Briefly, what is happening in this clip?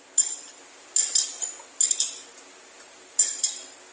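Metal spoon clinking and scraping against a bowl while scooping gelatin cubes in milk: irregular sharp clinks.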